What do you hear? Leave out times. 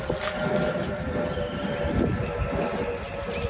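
A small engine running steadily with a constant droning tone, from power equipment on the palm-removal job.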